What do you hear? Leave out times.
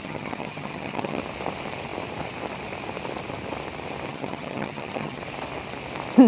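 Heavy rain falling steadily onto flooded paddy fields.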